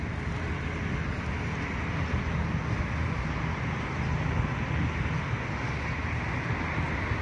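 Steady rumble of road traffic from a nearby highway.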